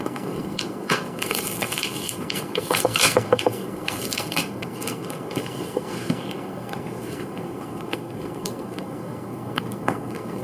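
A cut, laminated magnet sheet is pressed and peeled by hand out of the sheet around it: crackling plastic and sharp little clicks, busiest in the first few seconds, then only a few faint ticks.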